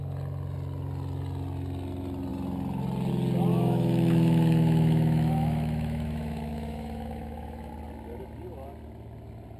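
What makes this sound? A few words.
airplane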